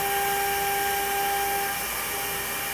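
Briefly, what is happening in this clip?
CNC router cutting a thin sheet. The spindle runs with a steady whine over the rushing hiss of the dust-extraction hose at the cutting head.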